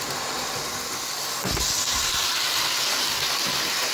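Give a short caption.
Bachmann OO gauge LBSC H2 Atlantic model steam locomotive running on a layout with two coaches: a steady whirr of its motor and wheels on the track.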